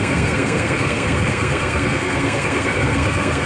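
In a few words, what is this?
engine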